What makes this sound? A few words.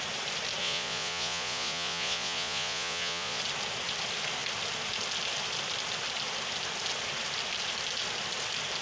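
rain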